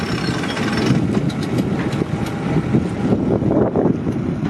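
Wind buffeting the microphone on a sailboat under way: a low, ragged, uneven rumble, with a few faint clicks scattered through it.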